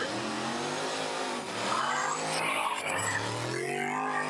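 Drag race car accelerating hard down the strip, its engine pitch climbing and dropping back a few times as it shifts up through the gears.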